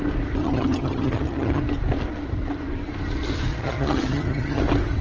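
Mountain bike riding fast down a dirt trail: wind on the microphone and tyre rumble over the ground, with knocks and rattles from the bike and a steady buzzing tone that breaks off briefly a few times.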